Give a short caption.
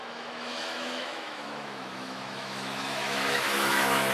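Cars passing on a bridge roadway.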